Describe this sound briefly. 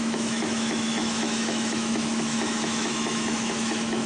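A machine running steadily with a constant hum and a loud, even rush of noise over it.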